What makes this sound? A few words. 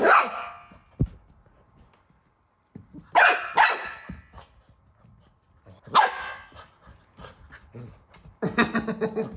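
dog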